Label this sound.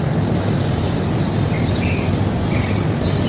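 ambient noise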